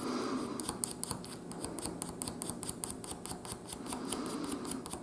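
A pencil scribbling on a small wooden part, rubbing graphite onto it as a dry lubricant where it will rub against a pin. Faint, quick scratching strokes, about six a second.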